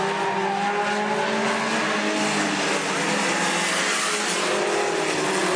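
Several mini-truck race engines running together as the trucks lap a dirt oval track; steady and loud.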